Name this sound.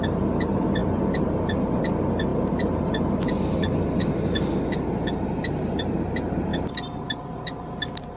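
vehicle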